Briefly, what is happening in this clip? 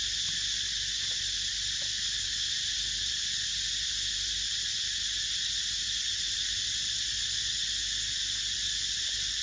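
A loud chorus of cicadas buzzing in one steady, unbroken high-pitched drone.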